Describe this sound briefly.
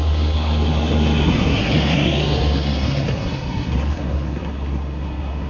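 A motor vehicle's engine passing by.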